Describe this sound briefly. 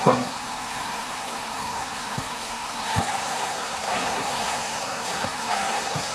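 Honeybees buzzing in numbers around the hive boxes, their pitch wavering up and down as they fly close, with a few sharp knocks of wooden comb frames against the stainless steel frame box.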